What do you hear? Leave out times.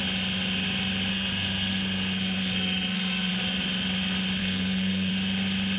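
Motorcycle engine running steadily under way.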